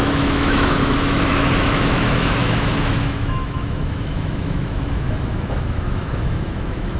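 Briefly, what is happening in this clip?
Honda motorcycle engine running at low speed in traffic, with a steady low rumble of engine, road and wind noise.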